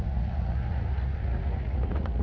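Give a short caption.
A light single-engine propeller plane's engine running steadily at idle on the ground, propeller turning.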